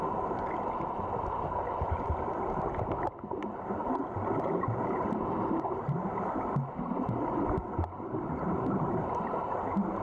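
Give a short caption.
Underwater noise heard through a submerged camera.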